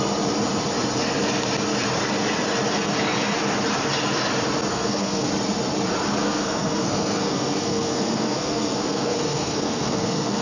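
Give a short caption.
CNC wood router with an automatic tool changer running during automatic tool-length measurement: a steady machine hum and hiss.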